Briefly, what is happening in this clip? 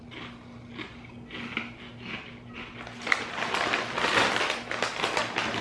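Crunching and chewing of ridged potato chips, with many short sharp crunches.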